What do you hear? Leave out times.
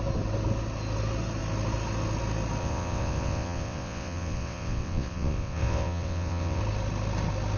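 JCB 3DX backhoe loader's diesel engine running, its note strengthening and easing as the backhoe arm, stabiliser legs and loader bucket are worked.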